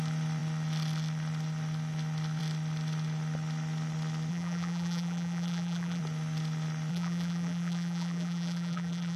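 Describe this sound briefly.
Small single-cylinder engine of a powered hang glider running steadily at high power with its propeller during takeoff and climb.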